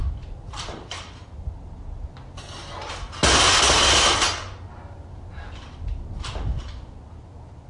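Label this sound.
barbell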